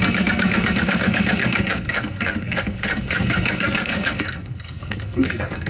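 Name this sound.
sewing machine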